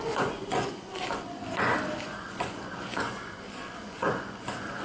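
Metal spoon stirring crushed biscuit crumbs and cream cheese in a glass bowl, clinking and scraping against the glass in irregular strokes about half a second apart. The loudest clink comes just under two seconds in.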